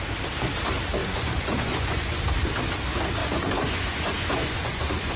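Light rain pattering around a wooden trail shelter, a steady soft hiss dotted with scattered small drips.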